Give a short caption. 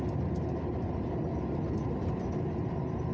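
Steady engine and tyre noise of a vehicle driving along the highway, with a hum that rises slightly in pitch later on.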